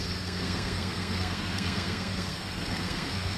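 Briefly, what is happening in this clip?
Steady noise of rain and traffic on a wet road.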